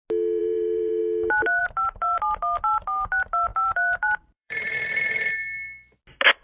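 Telephone call being placed: a landline dial tone for about a second, then a quick run of about a dozen touch-tone (DTMF) dialing beeps, about four a second. Then a single ring of a telephone bell, cut short as the line is picked up.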